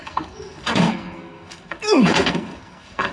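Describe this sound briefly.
A Kohler Courage single-cylinder engine being lifted off a lawn tractor's frame, its metal clunking and scraping against the frame.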